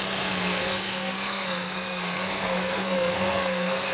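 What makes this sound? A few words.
tractor engine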